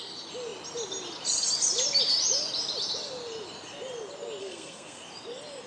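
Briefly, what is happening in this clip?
Spring woodland birdsong: many small songbirds chirping and trilling throughout.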